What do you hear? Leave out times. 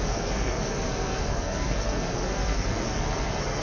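Steady low rumble and hiss of street noise.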